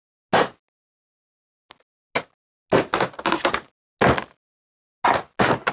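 Rooftop cover of a Furrion RV air conditioner being lowered onto the unit and pressed into place: a series of short, light knocks and clatters as it seats, several in quick succession around the middle and again near the end.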